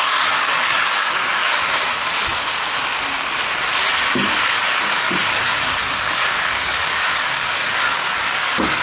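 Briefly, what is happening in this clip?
Shrimp, onion and peppers sizzling steadily in a hot nonstick wok while being stirred and tossed with a silicone spatula, with a few light knocks of the spatula against the pan.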